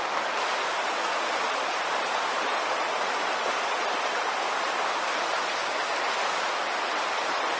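Steady rushing hiss of fast river rapids, whitewater running over rocks.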